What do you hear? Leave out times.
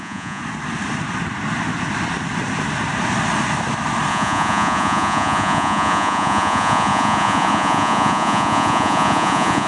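Self-propelled forage harvester running under load while chopping standing corn, its engine and chopping and blowing gear making a steady mechanical din with a steady hum. The truck being filled runs alongside.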